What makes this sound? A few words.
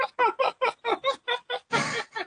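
laughter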